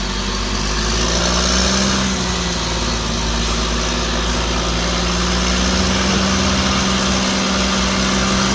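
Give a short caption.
Cat D6R bulldozer's diesel engine running at idle.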